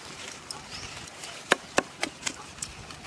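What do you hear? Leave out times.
Cleaver chopping fast on a wooden chopping board, mincing garlic and chilies into prahok.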